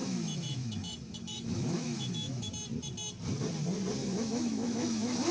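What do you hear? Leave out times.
Engines revving up and down again and again, with clusters of short high beeps over them.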